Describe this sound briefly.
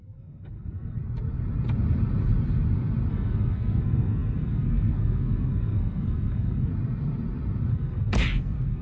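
A string of plastic clicks and knocks as a lower dash panel is snapped back into place.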